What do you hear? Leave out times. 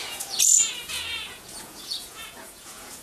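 Small songbirds chirping in short, quick trilled phrases.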